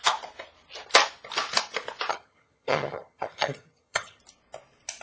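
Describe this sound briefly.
Trading card packaging being opened and handled.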